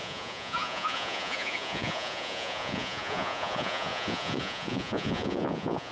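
A rail-mounted ballast-cleaning machine working along the track, running steadily with irregular knocks and clatter that come thicker and louder in the last second or so.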